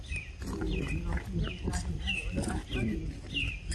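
A bird calling: about seven short, high chirps, each falling in pitch, repeated evenly roughly every two-thirds of a second. Softer low sounds lie underneath.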